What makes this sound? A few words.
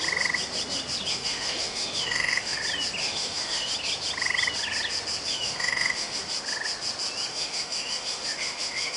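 frog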